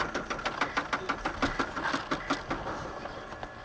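Rapid rattling clatter from a car just after an impact, about seven knocks a second, fading away about three seconds in.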